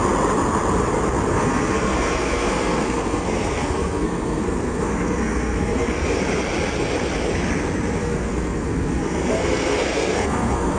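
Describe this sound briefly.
Diesel engines of an L-CAT landing catamaran running with a steady drone as the craft moves across the harbour.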